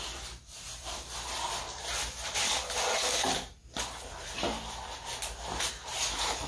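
Body and clothing rubbing and scuffing against a garage floor during a floor exercise, in irregular noisy strokes, the loudest about two and a half seconds in.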